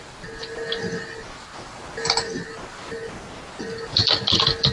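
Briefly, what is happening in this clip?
Computer keyboard typing and mouse-style clicks in scattered clusters, heard through a video-call microphone.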